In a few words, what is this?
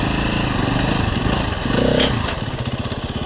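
motorcycle engine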